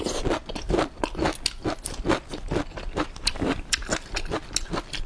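Biting into a cooked spring bamboo shoot, then crunchy, fibrous chewing with many sharp crackles, about three or four a second.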